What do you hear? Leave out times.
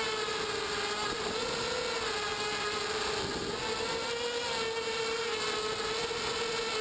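QAV250 racing quadcopter's four brushless motors and propellers whining steadily.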